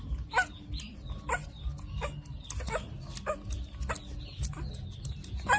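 Young puppies suckling from a milk bottle, with repeated short high squeaks and whimpers and wet clicking sounds from their mouths at the teat, over a low steady rumble.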